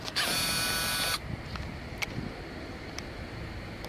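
A short, loud buzzing rattle that starts sharply shortly after the start, lasts about a second and cuts off suddenly, over low outdoor background with a couple of faint clicks.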